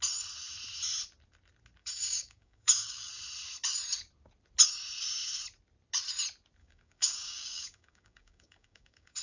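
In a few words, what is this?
lorikeet chick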